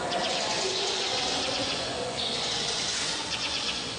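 Birds flapping their wings in several short bursts of fluttering.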